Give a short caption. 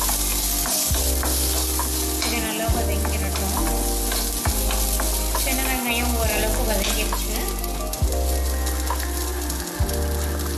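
Small onions (shallots) sizzling and frying in hot oil with chana dal and urad dal in a metal kadai, stirred now and then with a wooden spatula that scrapes and knocks against the pan.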